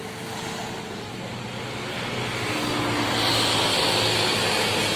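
A steady engine drone with a low hum that grows louder through the second half, joined by a rising hiss near the end.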